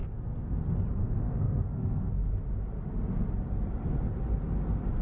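Steady low rumble of road and engine noise heard inside a moving car's cabin while driving along a highway.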